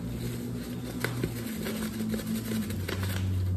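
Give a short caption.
Paper flour bag crinkling and rustling, with light taps and clicks, as flour is poured from it into a glass measuring cup.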